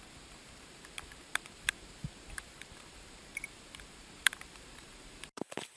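Light rain pattering steadily, with scattered sharp ticks of single drops striking close by. About five seconds in, the rain noise cuts off suddenly and a few soft handling thumps follow.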